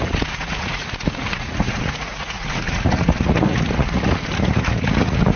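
Wind buffeting the microphone over rushing sea water and the rumble of a tuna fishing boat under way. The rumble grows heavier about two-thirds of the way in, with short knocks and splashes throughout.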